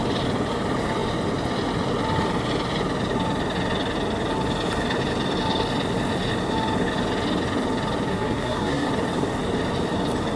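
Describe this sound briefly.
Steady low rumble of ship engines heard across the water, with a faint short beep repeating at regular intervals.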